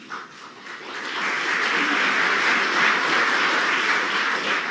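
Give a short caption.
Snooker arena audience applauding.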